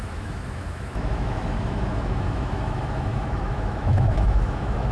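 Road and engine noise of a moving car heard from inside the cabin: a steady low rumble that picks up about a second in and swells loudest about four seconds in.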